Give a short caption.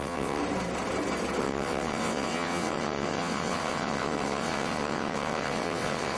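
Narrow-gauge goods train.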